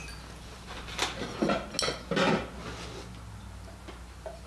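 Ceramic plates and dishes clinking and knocking as they are handled and set down on a table, with a sharp clink about two seconds in.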